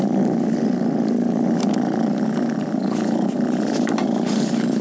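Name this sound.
cat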